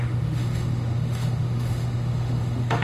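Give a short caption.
A big metal spoon scraping the seeds out of a halved spaghetti squash, with three sharp clicks of the spoon knocking on the squash and board, over a steady low hum.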